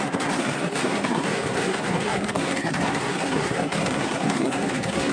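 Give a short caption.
Firecrackers packed inside a burning effigy going off in a rapid, unbroken rattle of bangs and crackles.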